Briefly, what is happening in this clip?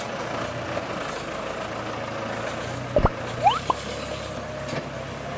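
Ford New Holland 6610 tractor's four-cylinder diesel engine running steadily as the tractor moves slowly.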